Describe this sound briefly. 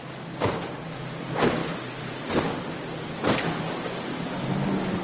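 Boat engines drone over rough water.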